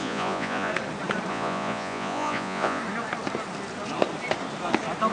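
Many men's voices talking and calling over one another at a distance, no single speaker clear, with a few sharp clicks scattered through.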